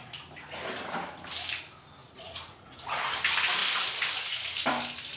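Water splashing and pouring during a bucket bath in a small concrete bathroom, in uneven bursts. The longest and loudest pour comes about two and a half seconds in and lasts nearly two seconds, followed by a short sharp splash.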